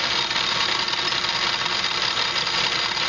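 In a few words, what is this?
lathe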